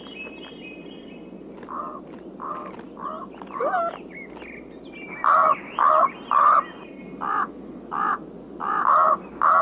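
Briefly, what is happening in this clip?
A large black corvid cawing.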